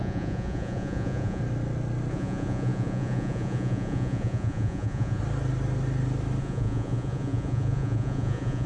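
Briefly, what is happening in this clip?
ATV engine running steadily while riding along a dirt trail, with an even low drone and no change in revs.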